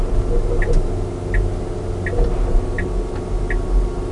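Tesla Model Y's turn-signal indicator ticking steadily, seven even ticks about three-quarters of a second apart, over a low cabin hum. Full Self-Driving has put the signal on because it takes this spot for a turn.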